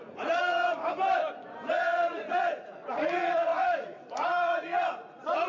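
Men chanting loudly at a traditional Arab wedding, in short shouted phrases about once a second, each a held note.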